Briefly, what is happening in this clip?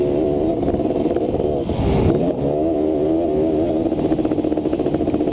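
1986 Honda ATC 250R three-wheeler's single-cylinder two-stroke engine under way, revving up and dropping back over and over as it accelerates and shifts.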